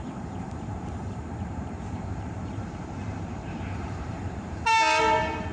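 An approaching Bangladesh Railway diesel locomotive sounds one short horn blast about four and a half seconds in, a chord of several notes that dies away within a second, over steady trackside background noise.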